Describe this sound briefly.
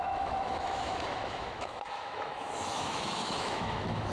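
Ice hockey play on an indoor rink: skate blades scraping and carving the ice under a steady arena din.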